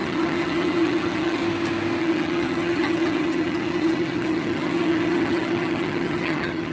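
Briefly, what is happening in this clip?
Komatsu PC200-8 hydraulic excavator working.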